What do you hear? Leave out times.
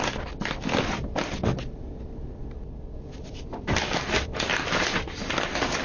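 Stiff, shiny gele head-tie fabric rustling and crinkling as hands fold, pleat and tuck it. The rustles come quick and irregular, with a few short pauses.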